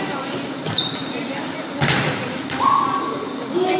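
A volleyball being hit during a rally in a gym hall: a sharp smack about two seconds in and a lighter one just after, each followed by the hall's echo, with short shouted calls from the players.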